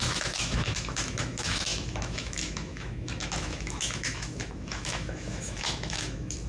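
Foil wrapper of a Pokémon trading card booster pack crinkling in a small child's fingers as she tries to tear it open, a pack that won't open easily. Irregular crinkles, thinning out in the second half.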